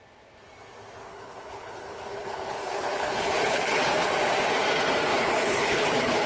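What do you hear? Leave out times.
EN71 electric multiple unit approaching and passing at speed.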